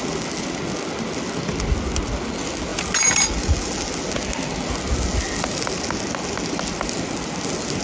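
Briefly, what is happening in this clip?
Curry cooking in a pan: scattered light clicks and knocks of a utensil against the pot, some in quick runs.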